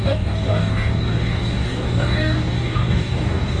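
Steady low rumble of a vehicle's engine and road noise heard from inside the passenger cabin, with a faint voice in the background.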